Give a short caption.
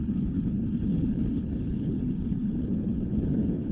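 Wind buffeting a moving microphone: a loud, steady low rumble.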